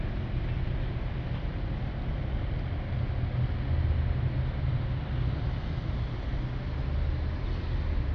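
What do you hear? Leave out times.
Steady low engine rumble from a motor vehicle, with an even road and wind hiss over it.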